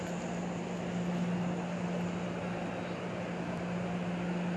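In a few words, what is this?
metro train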